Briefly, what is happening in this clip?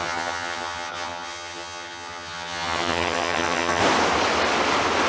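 Small sea waves breaking on a sandy beach and low rock ledge and washing up the shore, the surf rising and falling in three long swells.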